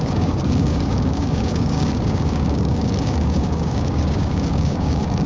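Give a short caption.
Steady road and engine noise inside a moving car, with rain striking the windshield.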